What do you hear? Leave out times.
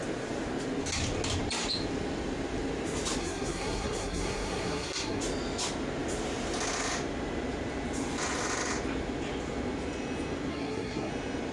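Tram running, heard from inside the passenger cabin.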